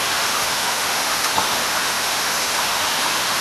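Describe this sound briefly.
Steady rain falling.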